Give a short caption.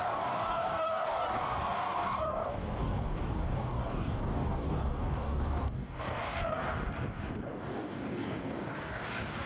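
Nissan 200SX S13's turbocharged CA18DET four-cylinder engine running hard, with the rear tyres squealing as the car drifts.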